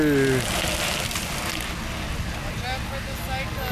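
A long cheering shout of "yeah", falling in pitch and ending about half a second in, then a steady low rumble with faint voices.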